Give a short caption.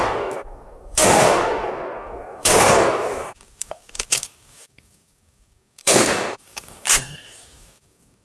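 Gunshots.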